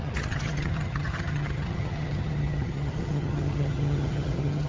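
Aerosol spray paint can hissing in uneven passes, starting about half a second in, as thin coats are sprayed. A steady low hum runs underneath.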